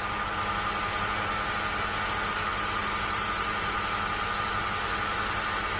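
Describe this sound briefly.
Small metal-turning lathe running at steady speed, a constant motor hum with a steady whine.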